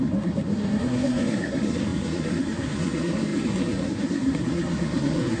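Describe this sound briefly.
1970 Dodge D100 pickup's 318 cubic-inch V8 idling steadily, with the automatic in park or neutral.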